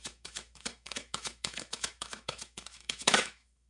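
A deck of tarot cards being shuffled by hand, quick rhythmic swishes about six a second, ending with a louder swish a little over two and a half seconds in, then stopping.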